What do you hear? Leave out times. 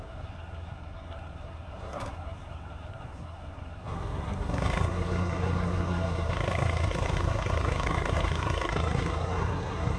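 Tractor diesel engine idling.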